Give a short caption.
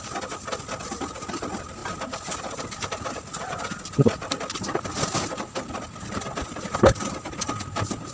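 Lump charcoal clinking and rattling as it is scooped by hand into rustling plastic bags, in scattered small clicks and knocks.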